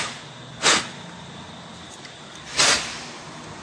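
Three short, hard puffs of breath, two close together at the start and a third about two seconds later, with a brief click near the end.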